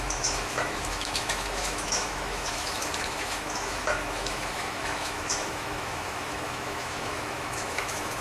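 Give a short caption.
Hands squeezing and kneading wet grated coconut in a stainless steel bowl, working water through it to draw out coconut milk.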